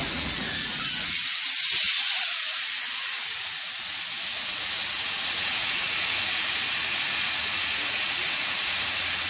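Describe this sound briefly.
Aerosol fire suppression generator discharging: a loud, steady hiss as its solid compound burns and jets suppressant aerosol over a flammable-liquid (Class B) fire.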